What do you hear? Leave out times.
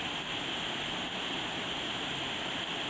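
Waterfall and fast-flowing stream water rushing over rocks: a loud, steady rush.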